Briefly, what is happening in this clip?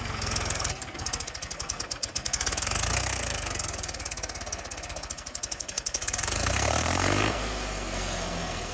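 Mahindra 275 DI tractor's three-cylinder diesel engine labouring and revving as it tries to pull a loaded trolley out of deep mud, its rear tyres spinning: the tractor is stuck.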